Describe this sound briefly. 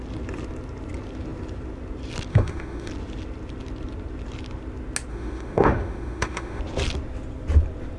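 Wire and hand tools handled on a rubber bench mat: light rustles and clicks.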